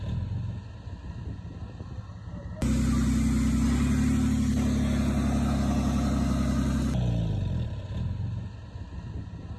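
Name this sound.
bulldozer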